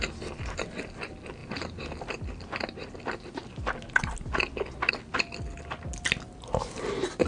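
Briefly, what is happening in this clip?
Close-miked eating of Spam dipped in cheese sauce: biting and chewing.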